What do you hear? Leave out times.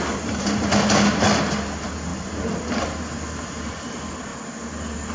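Hydraulic excavator's diesel engine running steadily while its bucket dumps rock and dirt into a steel dump-truck bed.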